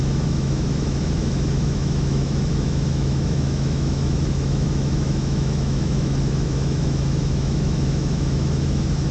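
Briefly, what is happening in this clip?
Helicopter in steady flight: an even, loud drone of engine and rotors with a strong, constant low hum.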